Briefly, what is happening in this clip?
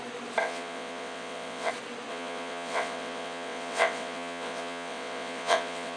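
A chef's knife cuts through a potato and knocks on a wooden cutting board.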